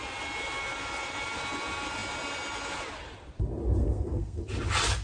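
Electric heat gun running with a steady fan whine, then fading out about three seconds in as it is switched off. Soft handling knocks follow, with one louder knock near the end.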